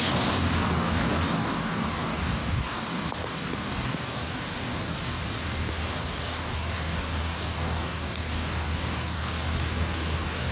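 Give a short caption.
Heavy rain falling steadily on a street and pavement, with a few sharp ticks of drops.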